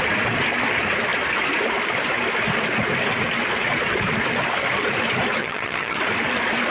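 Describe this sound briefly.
Small shallow stream running over rocks, a steady rush of water.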